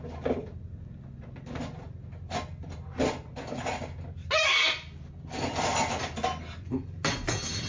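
A cockatoo rummaging in a dish drainer with its beak, making dishes and cutlery clink and rattle in many short clatters, with a few louder scrapes about halfway through and near the end.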